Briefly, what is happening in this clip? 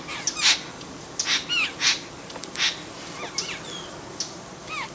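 Birds calling: a busy, continuous run of short, harsh calls, each falling in pitch, coming in clusters of several at a time.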